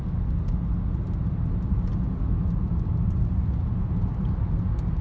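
Steady low road and engine rumble of a car at highway speed, heard from inside the cabin, with a few faint ticks.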